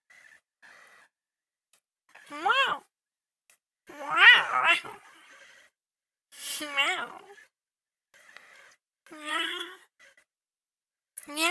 Speech > Solo speech
someone wanted more kitty sounds, so here they are :>